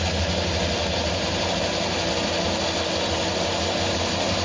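Cordless drill running steadily at full speed, its 3/4-inch bit boring a dowel hole through a pine 2x3 board.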